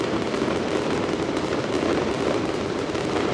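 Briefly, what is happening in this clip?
Aerial fireworks going off in a dense, continuous barrage: bursts and crackling follow each other so fast that they run together without a break.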